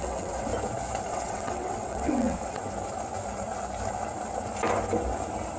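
Steady hiss of a stainless steel pot of chicken cooking on a gas burner, with a sharp metallic clink about four and a half seconds in and a fainter one just after.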